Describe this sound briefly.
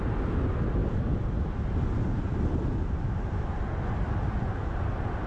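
Steady road noise of a moving car, tyre and wind rumble without a distinct engine note.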